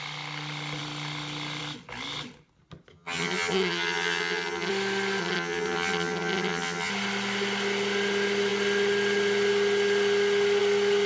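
Proctor Silex handheld immersion blender running in a plastic pitcher of liquid, a steady motor hum. It stops briefly about two seconds in, then starts again at a higher pitch and runs on steadily, slowly growing louder.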